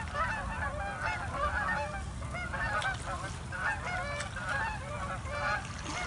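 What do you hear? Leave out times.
A large flock of birds calling without pause, many short overlapping calls massed together, over a steady low hum.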